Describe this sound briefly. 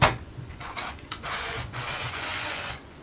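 A wall light switch being handled and wired by hand: small clicks, taps and rubbing of metal and wire, with a few sharper clicks and short stretches of scraping.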